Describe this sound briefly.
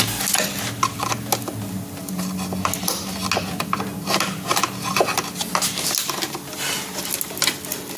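Irregular clicks and light plastic rattles of wiring-harness connectors and clips being handled and pried with a small flat-blade screwdriver, over a faint low hum.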